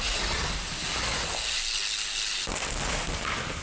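Loud rushing rumble with a heavy low buffeting, the noise of a BMX riding fast on the ramps close to the microphone. A sharp knock breaks it about two and a half seconds in, and the rumble carries on after it.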